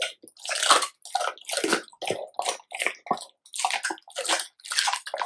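A black Labrador retriever eating raw food, a raw chicken head among it, with wet smacking chewing and licking sounds coming in quick irregular bursts about two to three a second.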